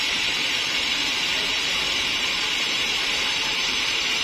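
Large band sawmill's blade cutting through a teak log, a steady high hiss that holds even throughout.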